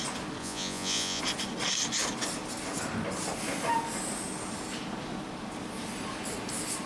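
Marker pen writing on flipchart paper: a string of short, scratchy strokes with brief pauses between them, over faint room tone.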